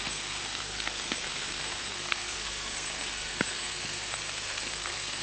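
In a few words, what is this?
film soundtrack noise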